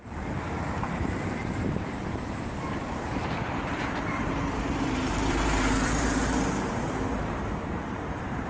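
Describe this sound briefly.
Road traffic passing close by: a steady rush of tyres and engines.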